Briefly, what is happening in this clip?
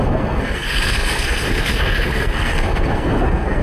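Wind buffeting an action camera's microphone during a downhill ski run, mixed with the hiss of skis sliding over snow.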